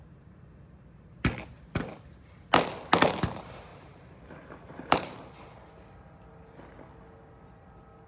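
A volley of about six sharp bangs over some four seconds, each trailing off in an echo, followed by a faint steady drone.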